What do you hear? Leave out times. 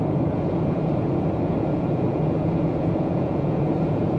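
Steady cabin noise inside a Boeing 737 airliner in flight on descent: the even rush of engines and airflow, with a faint steady hum running through it.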